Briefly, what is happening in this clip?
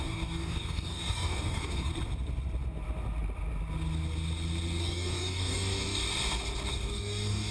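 Tuned Nissan GT-R's twin-turbo V6 (AAM 800+ package on its low boost setting) running hard on track.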